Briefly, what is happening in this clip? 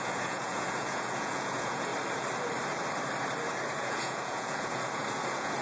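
Fire truck engines running steadily, a constant loud drone without breaks.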